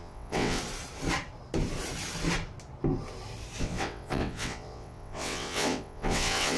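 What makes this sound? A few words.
filling knife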